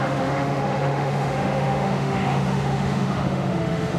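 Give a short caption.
Outboard motors of 850cc-class race boats running flat out on the water, a steady engine note whose pitch holds almost level.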